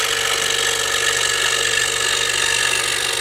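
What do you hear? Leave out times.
Scroll saw running, its blade cutting through thin plywood.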